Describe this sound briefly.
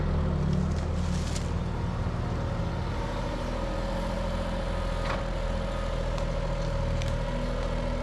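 Cat 303.5 mini excavator's diesel engine running steadily.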